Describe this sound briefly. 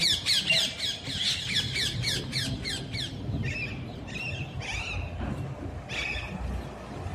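Birds calling.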